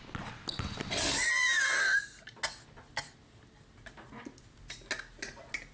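A man's wheezing, coughing laugh: a sharp cough-like burst about a second in, then a brief wavering high-pitched wheeze, followed by near-quiet with a few faint clicks.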